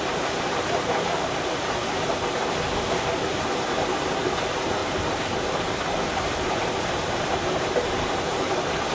well water surge sewer intake1
recorded with Sony PCM-D50, Tascam DAP1 DAT with AT835 stereo mic, or Zoom H2
intake, sewer, surge, water, well